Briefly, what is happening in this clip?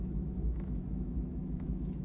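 Low road and engine rumble inside a moving kei van.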